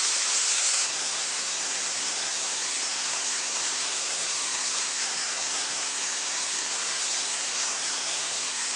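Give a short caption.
Snowmelt mountain stream rushing and cascading over rocks, a steady rush of water.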